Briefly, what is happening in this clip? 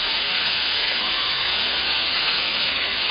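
Steady hiss of steel gun parts fizzing in a hot parkerizing tank: the phosphate solution bubbling against the metal as the coating forms.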